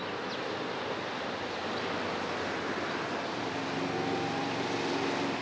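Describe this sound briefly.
Steady city traffic noise.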